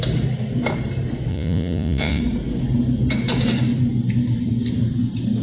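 A metal spoon and fork clink against ceramic plates and bowls while eating, a string of sharp separate clicks. Under them runs a steady low hum that stops near the end.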